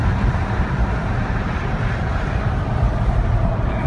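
Steady road and engine noise inside a moving Jaguar XF's cabin, a low rumble that holds even throughout.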